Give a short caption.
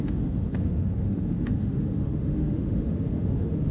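Inside a moving car's cabin: a steady low rumble of the engine and tyres on pavement, with a few scattered light clicks and rattles.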